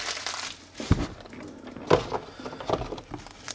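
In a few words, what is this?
packaging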